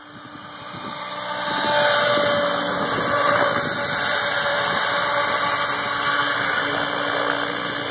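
Radio-controlled model helicopter's rotor and drive growing louder about one and a half seconds in as it comes in close and hovers, then holding a steady whirring hum as it settles with the rotor still spinning.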